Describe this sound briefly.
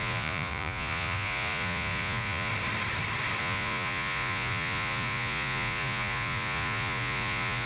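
Loud, steady rush of freefall air buffeting the camera's microphone as the skydiver falls.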